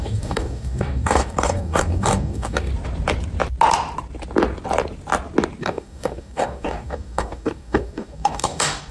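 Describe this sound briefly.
Close-up biting and chewing of a chalk block, partly coated with clay paste: many crunches and sharp snaps in quick, irregular succession.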